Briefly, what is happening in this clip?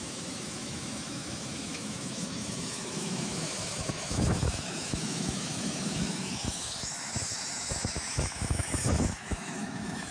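Gas torch flame blasting into a ceramic crucible of silver and borax flux, a loud steady hiss.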